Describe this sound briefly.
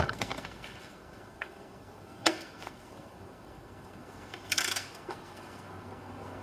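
Scattered metallic clicks and knocks of hand tools working at the oil pan drain plug under a car as the engine oil is let out.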